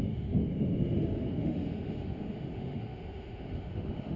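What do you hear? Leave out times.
Wind buffeting the microphone over the faint whine of an SAB Goblin 500 electric RC helicopter in flight, its pitch rising and falling as it manoeuvres.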